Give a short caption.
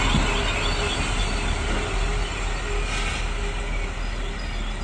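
SA134 diesel multiple unit arriving and braking to a stop: the engine and running noise swell as it passes close, with a few sharp clacks of wheels over rail joints and a high wheel-and-brake squeal as it slows.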